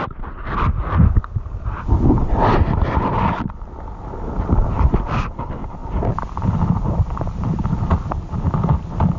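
Splashing as an action camera is lowered into a shallow creek, then muffled underwater sloshing, knocks and rumble from hands moving in the water around it. The sound turns dull and low about three and a half seconds in, once the camera is fully submerged.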